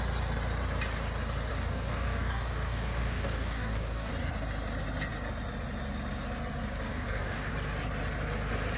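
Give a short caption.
Ford farm tractor's diesel engine running steadily as it pulls a working Runshine round baler through straw, growing louder as it comes closer.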